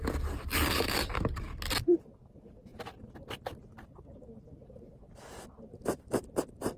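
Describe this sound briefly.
Food packaging being handled and opened: crinkling and tearing of plastic and paper in repeated bursts from instant cup noodles and a wrapped kimbap roll.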